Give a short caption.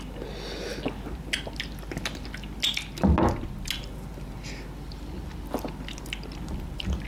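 Close-miked eating of amala and ogbono soup with meat by hand: irregular wet lip smacks, clicks and chewing.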